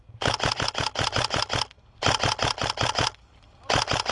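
Tokyo Marui Scar-L Next Gen electric airsoft rifle firing full-auto in three bursts of about eight shots a second, each shot a sharp mechanical clack.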